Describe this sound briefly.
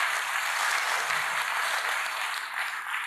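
Audience applauding.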